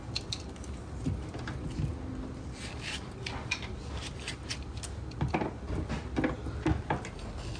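Chef's knife cutting a cucumber into lengthwise strips over a wooden cutting board: faint, irregular crisp cuts and light knocks of the blade and pieces on the board, a few sharper knocks in the second half.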